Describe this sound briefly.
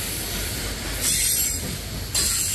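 Loaded coal train's hopper cars rolling past, with wheel squeal and scattered sharp clicks from the wheels and rail joints.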